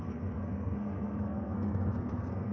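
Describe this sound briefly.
Steady low rumble and hiss heard inside a moving cable car gondola as it travels along its cable.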